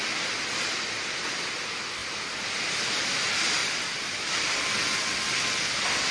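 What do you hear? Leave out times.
Typhoon wind and heavy rain: a steady loud rushing that swells several times with the gusts.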